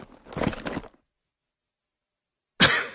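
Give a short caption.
A man's short, breathy wordless vocal sounds.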